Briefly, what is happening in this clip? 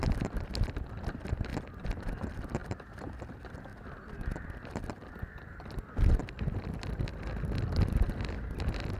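Rumble and rattle of a moving golf-course carrier's wheels rolling over grass and a tarmac path.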